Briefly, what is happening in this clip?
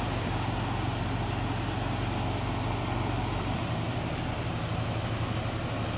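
Diesel engine of a tracked rice combine harvester running steadily.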